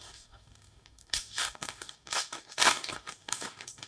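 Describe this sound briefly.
Wrapper of a 2015 Topps Allen & Ginter baseball card pack being torn open and crinkled by hand.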